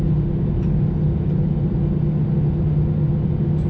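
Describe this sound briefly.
Airbus A320 cabin during taxi: the steady low rumble and hum of the jet engines and aircraft running at taxi power, with a few faint ticks.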